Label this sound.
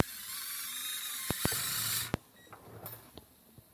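electric motor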